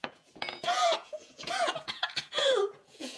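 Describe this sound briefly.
Young women laughing hard in repeated bursts, mixed with short breathy outbursts.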